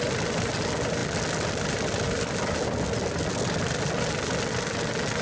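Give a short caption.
Engine of a small off-road vehicle running steadily as it rides across a field.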